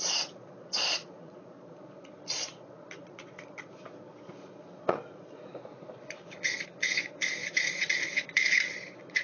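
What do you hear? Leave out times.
Small metal parts of a round baitcasting reel clicking and rubbing as it is handled during disassembly.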